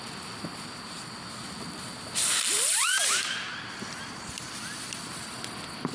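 A small whistling mini-rocket (a Zip, the US counterpart of a mosquito rocket) launches about two seconds in: a loud hissing rush about a second long, with a whistle rising in pitch. Faint scattered pops and clicks sound before and after it.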